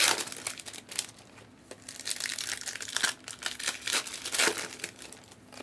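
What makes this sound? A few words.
card pack wrapper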